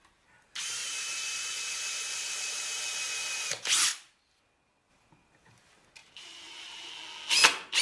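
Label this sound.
cordless drill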